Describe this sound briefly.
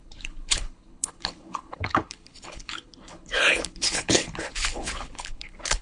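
Close-miked eating of cooked king crab: crunching and crackling as the shell is broken apart and the meat pulled out, mixed with wet chewing of the crab meat. Irregular clicks and crackles, busiest in a few stretches.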